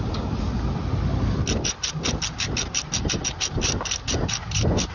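Socket ratchet wrench clicking rapidly as its handle is swung back and forth to tighten a bolt, about seven clicks a second. The clicking starts about one and a half seconds in and stops shortly before the end.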